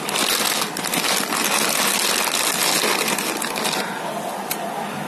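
Clear plastic wrap crinkling as it is handled and pulled off a laptop charger. The crinkling stops about four seconds in.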